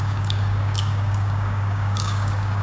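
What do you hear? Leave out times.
Fingers squishing and mixing rice with soft fish curry on a plate, with chewing and small wet mouth clicks scattered throughout. A steady low hum runs underneath and is the loudest part.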